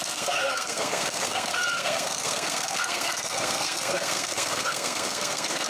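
Motorcycle engines running close behind racing bullock carts, with a rapid, rough, continuous pulsing, and voices shouting over them in short bursts.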